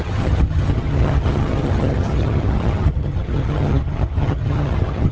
Noordelijk havenhoofd, Den Haag, Niederlande - Scheveningen waves